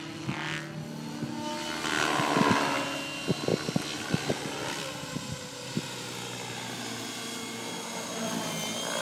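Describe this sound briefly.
Align T-Rex 600 Pro radio-controlled helicopter flying.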